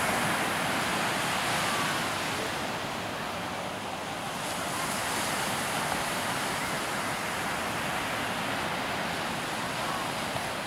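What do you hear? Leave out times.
Sea surf.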